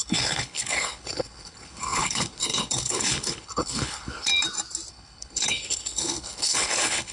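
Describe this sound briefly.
A long knife blade digging into gritty soil between rocks to free termite mushrooms: irregular scraping, with sharp clicks and clinks as the metal catches on grit and stone.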